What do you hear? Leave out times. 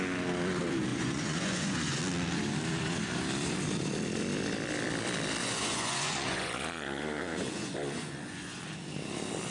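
MX2-class motocross motorcycles racing past on a dirt track, their engines revving up and dropping off again and again as the riders accelerate and shift.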